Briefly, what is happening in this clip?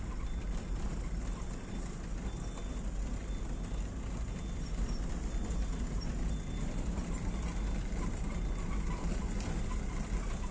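Vehicle engine and road noise heard from inside the cab while driving, a steady low rumble. A faint high beep repeats evenly through much of it.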